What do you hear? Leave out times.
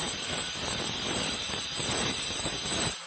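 Hand-held angle grinder cutting and grinding a stone strip: a steady high-pitched motor whine under a harsh grinding rasp.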